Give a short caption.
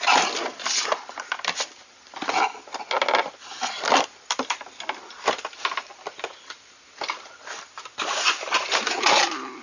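Toy packaging being handled and pulled apart by hand. Sharp scattered clicks and taps come first.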